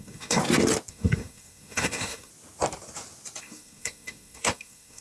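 Scattered light clicks and rustles of hands working at a cardboard box and its plastic strapping band, with a brief rustle about half a second in and a sharper click about four and a half seconds in.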